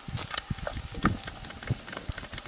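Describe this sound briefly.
Bevel safety razor scraping over lathered stubble in short, irregular strokes, mixed with scattered knocks and taps as the razor is handled.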